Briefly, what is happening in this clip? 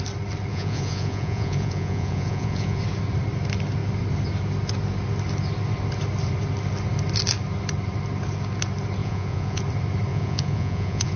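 Thin metal foil crinkling, with scattered small clicks, as gloved fingers press it around a lead battery terminal post, over a steady low hum that is louder than the handling.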